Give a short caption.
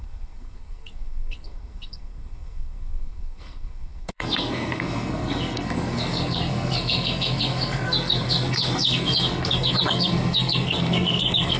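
Chicken chicks peeping: sparse short, high, falling cheeps.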